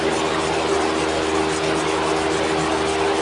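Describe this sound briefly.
Abrasive pad rubbing in quick back-and-forth strokes over the torch-charred surface of a beech wood stand, a faint dry scratching.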